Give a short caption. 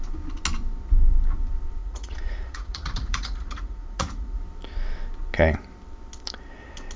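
Computer keyboard being typed on in irregular, scattered keystrokes.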